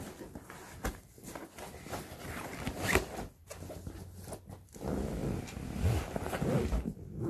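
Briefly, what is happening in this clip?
Backpack zipper being pulled in several strokes, with fabric and packed items rustling and scraping as the bag is handled.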